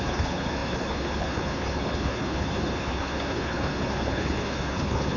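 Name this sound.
traffic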